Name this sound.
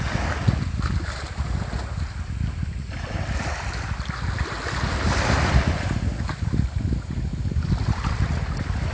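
waves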